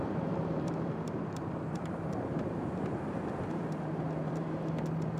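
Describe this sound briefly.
Motorcycle riding at a steady cruise in traffic: wind rushing over the microphone, with a steady low engine hum that fades in and out several times.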